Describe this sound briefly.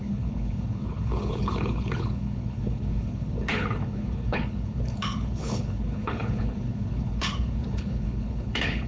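Metal ladle scooping ramen broth from a large bowl and pouring it into a small ceramic bowl, with splashing liquid and about ten sharp clinks of the ladle against the bowls, over a steady low hum.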